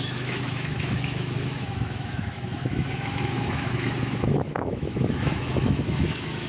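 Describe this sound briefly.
A vehicle's engine running with a steady low hum, mixed with wind noise on the microphone.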